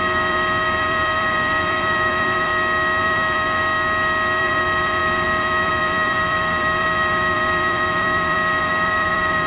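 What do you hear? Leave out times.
Service fan running at a constant speed. It makes a steady whine of several fixed pitches, strongest in the upper-middle range, over an even rush of air, with no change in speed or level.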